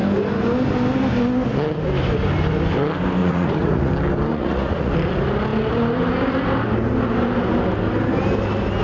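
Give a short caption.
Several autocross Super Car engines racing on a dirt track, overlapping. Their pitches climb and drop repeatedly as they rev up through the gears and ease off into the corners.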